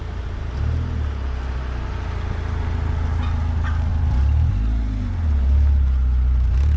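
Kia Picanto hatchback's small engine running as the car drives slowly along a dirt track, a low rumble that shifts up and down in pitch a few times as the throttle changes.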